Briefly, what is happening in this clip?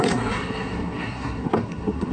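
Rustling and scattered sharp clicks from a landing net being handled on a boat deck.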